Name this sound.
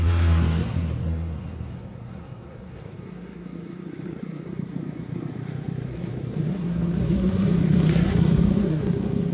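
tractor engine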